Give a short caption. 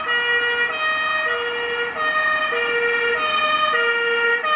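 An ambulance's two-tone German siren (Martinshorn), alternating high and low notes.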